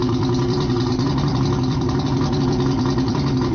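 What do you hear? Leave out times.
Yamaha 200 hp outboard motor running with its cowling off: it idles steadily.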